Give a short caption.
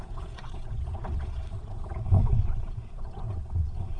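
Kayak being paddled on open water: paddle blades splashing and dripping, water lapping the hull, and wind rumbling on the microphone.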